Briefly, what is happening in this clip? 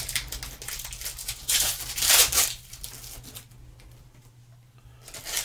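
Foil wrapper of a 2023 Panini Legacy football card pack being torn open and crinkled. The crackling comes in two spells.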